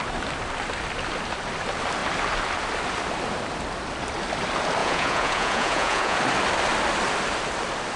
鐵堡, Nangan Township - On the rocky coast
Sound wave, On the rocky coast
Zoom H6 +Rode NT4